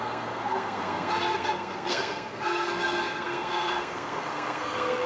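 Vintage two-car Basel tram running past on its rails, with wheel noise on the track and several held squealing tones from about a second in until about three and a half seconds in, and a single sharp clank a little over one and a half seconds in.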